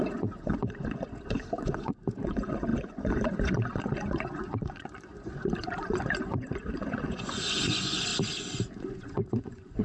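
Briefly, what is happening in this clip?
Scuba diver breathing through a regulator underwater.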